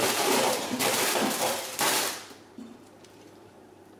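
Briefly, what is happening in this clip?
Metal tongs scraping roasted pumpkin pieces off a foil-lined tray and dropping them into a stainless steel stockpot.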